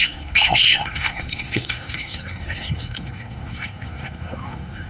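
Plastic parts of a homemade horn being handled and fitted together: a few short scraping bursts in the first second, then light, irregular clicks that thin out.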